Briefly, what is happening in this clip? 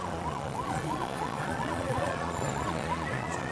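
A siren sounding in a fast yelp.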